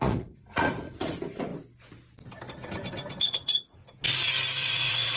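Two loud wooden knocks as heavy boards are set down on a workbench, followed by lighter knocks and handling. About four seconds in, a table saw starts running suddenly, a steady loud hiss over a low motor hum.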